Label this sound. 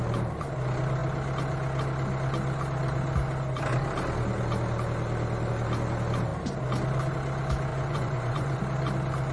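tractor engine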